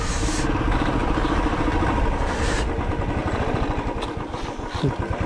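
Motorcycle engine running under the rider, with wind rush on the handlebar-mounted microphone. Near the end the engine note drops to slow, separate pulses as the bike slows into a parking area.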